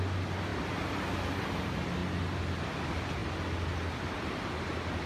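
Steady wash of surf from waves breaking on a sandy beach, with a low steady hum underneath.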